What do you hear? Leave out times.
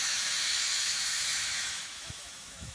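Steam tank locomotive letting off steam.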